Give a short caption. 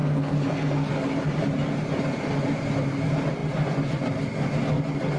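Industrial tire shredder running: a loud, steady machine drone from its drive motor and cutting shafts, with a continuous dense rattle over a low hum.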